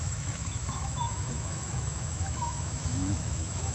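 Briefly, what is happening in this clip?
Outdoor ambience: a steady high-pitched insect drone.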